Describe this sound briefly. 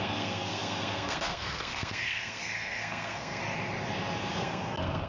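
Self-propelled howitzers firing.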